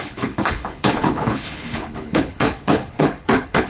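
A quick series of sharp taps or knocks, about five a second, with a break of about a second in the middle.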